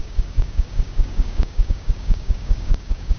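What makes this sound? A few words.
hum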